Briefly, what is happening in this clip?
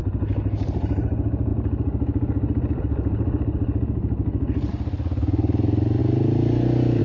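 Off-road vehicle engine running under throttle.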